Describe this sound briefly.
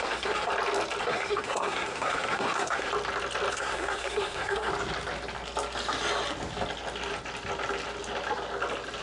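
Hot oil in a Ninja Frying System deep fryer faintly crackling and hissing as battered fish drains in the basket above it. A few light clicks come from the metal basket lid and tongs being handled.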